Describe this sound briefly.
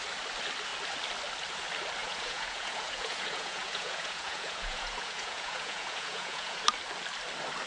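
Shallow creek riffle running over gravel: a steady rush of moving water.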